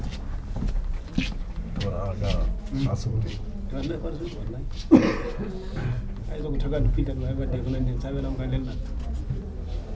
People waiting to be registered for unemployment.
PCM-M10 internal microphones.